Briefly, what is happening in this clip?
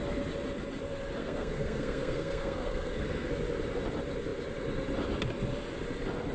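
Electric go-kart motor whining, its pitch following the kart's speed.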